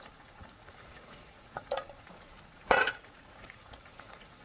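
Cauliflower and potato curry simmering in a wok, a steady low bubbling hiss, with a few knocks as pieces of fried fish are put into it; the loudest, a sharp knock, comes about three seconds in.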